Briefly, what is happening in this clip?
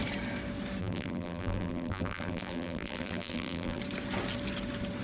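Black plastic nursery pot being lifted, knocked and squeezed to ease a young tree out, with potting soil spilling and rustling onto bark mulch.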